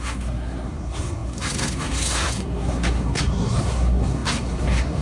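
Scattered light clicks and scrapes of metal being handled on a sand car's steel tube frame, over a steady low hum.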